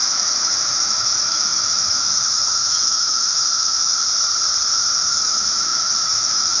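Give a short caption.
Cicadas singing: a continuous, shrill, high-pitched buzz that holds steady.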